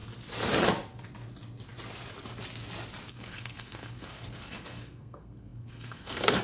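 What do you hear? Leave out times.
Packaging crinkling and rustling as a mailed package is opened by hand, in irregular bursts.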